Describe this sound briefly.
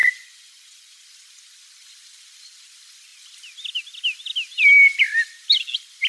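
Eurasian blackbird singing: two short phrases of quick, warbled, sliding notes.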